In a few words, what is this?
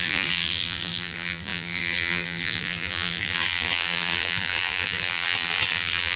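dry leaves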